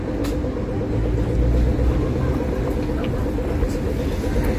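Street traffic ambience: a steady low rumble of road traffic that swells about a second in, as if a vehicle is passing, over a constant fluttering hum.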